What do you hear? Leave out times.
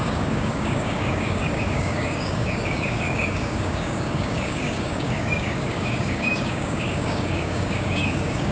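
House sparrows chirping, many short chirps in a busy, continuous chatter, over a steady low background noise.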